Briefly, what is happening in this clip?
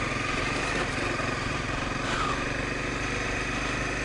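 Honda CRF250L's single-cylinder four-stroke engine running at a steady cruise on a dirt trail, with a rushing noise over the engine note.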